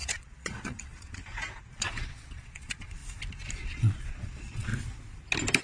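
Scattered clicks and light metallic rattles of tools and parts being handled on an open diesel cylinder head, with a quick run of rattling clicks near the end.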